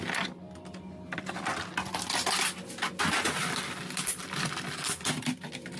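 Eggs and a plastic egg tray being handled while the eggs are set into a wire basket: a run of irregular light clicks and knocks, busiest from about one and a half to five and a half seconds in.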